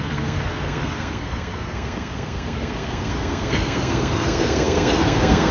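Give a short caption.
Solaris Urbino articulated city bus driving past directly below.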